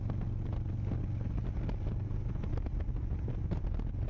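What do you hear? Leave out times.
Harley-Davidson touring motorcycle's V-twin engine running steadily at highway speed, a low drone mixed with wind rush on the microphone.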